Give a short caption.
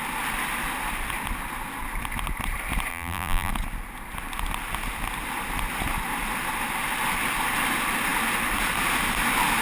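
Wind rushing over the microphone of a bike-mounted GoPro HD Hero2 and the rumble of tyres on gravel, growing louder as the bike picks up speed downhill.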